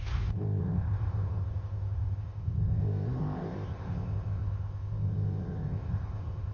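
BMW S52 straight-six blipped from idle three times through a quad-tip exhaust, each rev rising and falling back, the middle one the highest and longest. The sound cuts off abruptly near the end.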